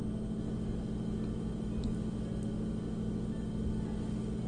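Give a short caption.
A steady low-pitched hum, even and unchanging.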